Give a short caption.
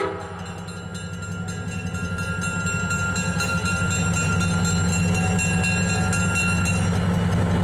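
Diesel locomotive air horn, from ex-Maine Central GP7 #573, sounding the grade-crossing signal: long, long, short, long. Under it runs the low rumble of the diesel engine, growing louder as the locomotive nears, with a crossing bell ringing.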